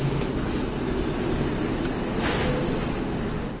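Strong wind outside, heard as a steady low rumble with a faint hiss on top, which cuts off just before the end.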